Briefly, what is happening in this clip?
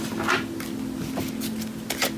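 Tarot cards being shuffled and handled, giving a faint, irregular scatter of sharp clicks and snaps over a steady low hum.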